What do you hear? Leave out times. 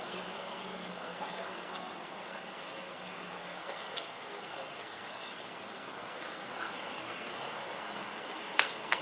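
Steady high-pitched insect chorus.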